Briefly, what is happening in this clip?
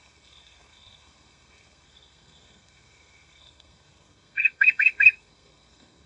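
Yellow-vented bulbul calling.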